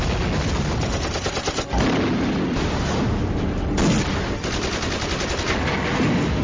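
Rapid automatic gunfire, shot after shot with no pause, with a louder burst about three and a half seconds in.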